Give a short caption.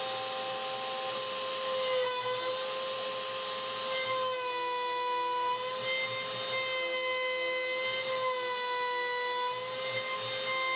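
Router spindle on a home-built CNC machine running with a steady high whine as its V-bit carves letters into a sign.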